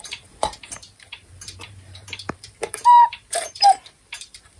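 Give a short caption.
German cuckoo clock's mechanical movement.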